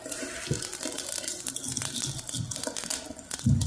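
Small kindling fire crackling faintly in a wood stove's firebox, scattered irregular pops and snaps from the burning twigs. A soft low knock comes near the end as the split log is shifted by hand.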